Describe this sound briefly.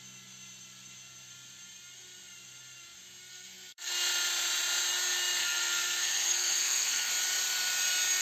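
Corded electric drill spinning a wire cup brush against a brake drum: a steady motor whine with the rasp of the wire bristles on the metal. The pitch sags several times as the brush is pressed in under load.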